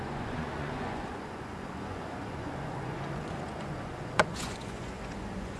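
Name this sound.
ambience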